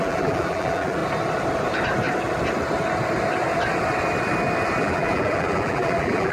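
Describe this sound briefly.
ROPA Maus beet cleaner-loader working a sugar beet clamp: its pickup, cleaning rollers and conveyors rattle steadily with tumbling beet over the running engine, with a steady mechanical whine throughout.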